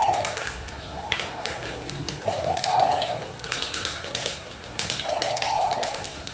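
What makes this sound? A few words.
dove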